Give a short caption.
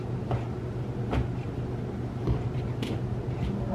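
Stretched pizza dough set down onto a floured metal pizza pan.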